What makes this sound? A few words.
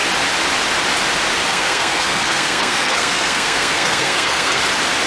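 rain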